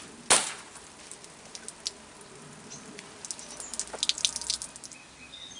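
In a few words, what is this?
air pistol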